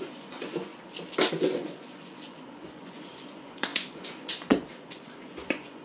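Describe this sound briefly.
Seasoning shaker bottles shaken over a dish, with a few short bursts of shaking and sharp knocks as bottles are handled and set down on the table.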